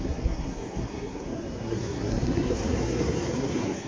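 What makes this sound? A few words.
ocean waves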